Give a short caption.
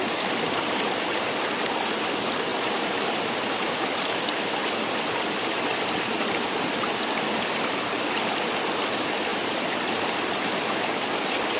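Steady rushing of a river flowing over rocks, dipping briefly a few times.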